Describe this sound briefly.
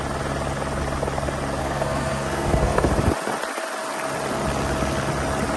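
Helicopter engine and rotor running steadily, heard from on board: a constant low drone with a steady higher whine over a wash of noise.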